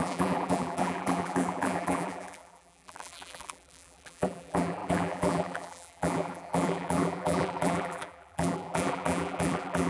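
Hammer striking a steel hub-nut locking tab washer on a wooden block, flattening the bent tab so it can be reused. The strikes come quick and sharp, about three half a second in runs, with a pause of about two seconds early in the stretch.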